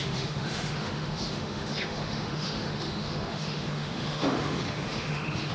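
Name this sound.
birds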